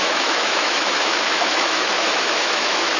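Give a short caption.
Waterfall: steady rushing water, an even hiss with no breaks.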